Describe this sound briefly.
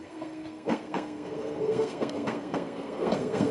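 Seibu 4000 series electric train arriving at the station and slowing.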